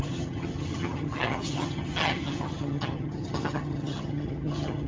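Steady low hum of room noise, with a handful of brief soft rustles and knocks from people shifting and handling things.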